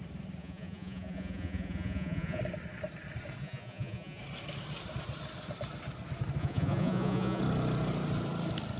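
A motor engine running, swelling louder twice, most strongly in the second half.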